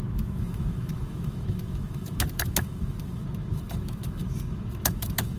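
Steady low rumble of a car driving along a road, heard from inside the cabin, with a few light clicks.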